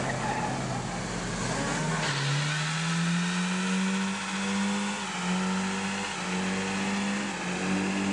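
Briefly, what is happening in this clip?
Car engine revved hard in a burnout: it runs at moderate revs.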